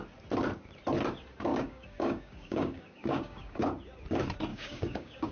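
A steady rhythm of short, sharp beats, a little under two a second, about eleven in all.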